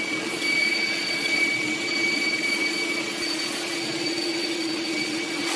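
Shop vacuum running steadily, a motor whine holding one pitch over a rushing hiss, as it sucks dirt and debris off an engine's crankcase.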